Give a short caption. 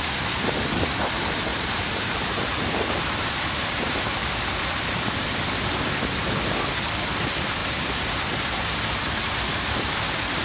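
Steady rush and splash of the Grand Cascade fountains at Peterhof: many water jets, including the tall central Samson jet, falling into the pool.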